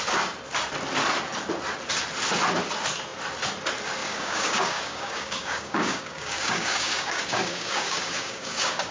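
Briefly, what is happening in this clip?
Coconuts being chopped with a knife: repeated sharp knocks at uneven intervals, with market chatter behind.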